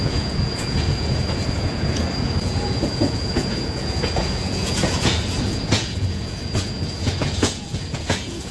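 Passenger train running on the rails: a steady low rumble with sharp clicks now and then, and a thin high-pitched whine held through most of it.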